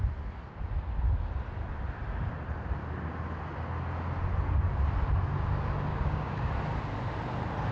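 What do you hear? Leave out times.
Boeing 787-9 airliner's Rolls-Royce Trent 1000 turbofans on short final and flare, a steady jet rumble and hiss that grows louder as the aircraft closes in to touchdown.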